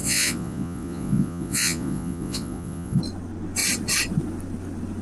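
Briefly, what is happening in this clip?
Steady low hum with several short hissing bursts spread through.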